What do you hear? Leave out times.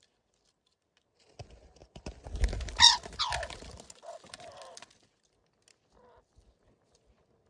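Parakeet calls.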